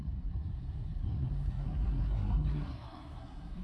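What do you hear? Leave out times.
Car driving off along an unpaved off-road track.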